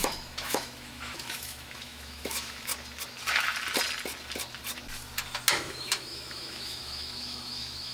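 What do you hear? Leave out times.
Kitchen knife chopping garlic on a cutting board: irregular sharp knocks of the blade on the board.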